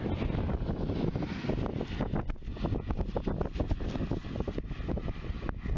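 Wind buffeting the microphone, with many short crackles, scrapes and knocks as a gloved hand digs and pulls a chunk of rusty iron out of wet mud.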